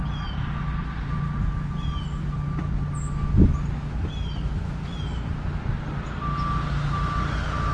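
A vehicle's reversing alarm beeping in short evenly spaced beeps at one steady pitch over a low engine rumble; the beeping stops a little before halfway and starts again with longer beeps near the end. A single thud comes just past halfway.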